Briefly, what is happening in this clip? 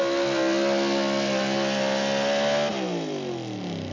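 Open-class gasoline engine of a Ford 4x4 pulling truck at full throttle, dragging a pulling sled.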